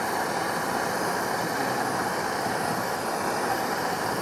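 Steady rushing hiss of gas flowing to a raku kiln's pilot burner as it is lit, dropping off sharply near the end.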